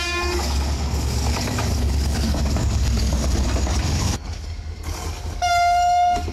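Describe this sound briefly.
Train horns sounding as trains approach and pass.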